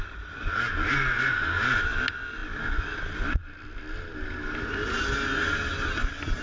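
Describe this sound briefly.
Off-road dirt bike engines revving hard and easing off again and again as the rider works along a rough trail. Other bikes rev close by, with a few sharp knocks and clatters.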